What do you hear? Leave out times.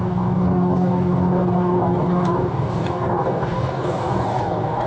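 A steady low engine drone runs throughout. A few sharp clicks and knocks come from a trials bicycle.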